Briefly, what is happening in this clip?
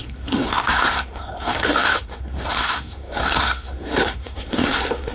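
Close-up biting and chewing of big chunks of charcoal.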